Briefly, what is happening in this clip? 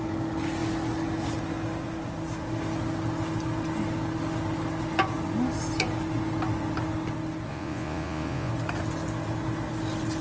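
A steady hum runs throughout, with a few light clicks and scrapes of wooden spoons against a stainless steel pot as glass noodles and vegetables are tossed.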